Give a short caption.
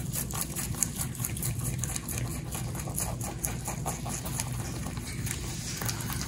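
Two rabbits chewing dandelion leaves.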